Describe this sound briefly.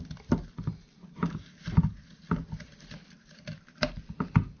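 Hands bending a fibreglass tiki torch wick and fitting it into the PVC body of a homemade smoke tester: irregular light knocks, taps and rustles of handling, with no steady rhythm.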